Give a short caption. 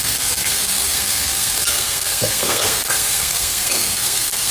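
Lamb chops and asparagus sizzling on a hot tabletop grill plate, a steady hiss.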